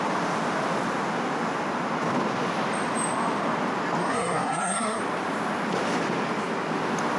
Soundscapes > Urban
Downtown City Ambiance
When I was living in San Francisco, one night, I walked down to near Union Square, and set down my recorder. Not a long loop, but it's quality. Simple sounds of the city, cut to loop for any form of application. Recorded with a Tascam DR-100mkii, processed in Pro Tools.
ambiance, ambient, city, downtown, field-recording, loop, people, soundscape, street, traffic, urban